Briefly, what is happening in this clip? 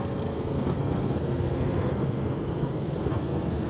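Mud motor on a jon boat running steadily at speed, a constant engine drone that shifts only slightly in pitch, over a rush of wind and water.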